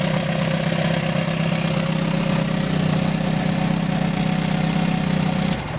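1966 Chrysler 9.2 hp two-stroke outboard motor running steadily with its lower unit in a water test tank, then shut off about six seconds in, the sound dying away within half a second.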